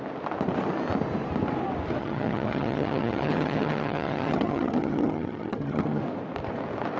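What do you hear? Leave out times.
Aerial fireworks display: a continuous crackle of bursting shells, with sharp bangs at irregular intervals.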